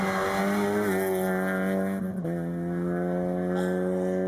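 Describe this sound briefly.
Rally car engine at full throttle on a closed stage.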